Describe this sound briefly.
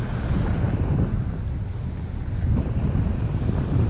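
Wind rushing over a body-mounted camera's microphone during a downhill ski run, with skis scraping over groomed snow.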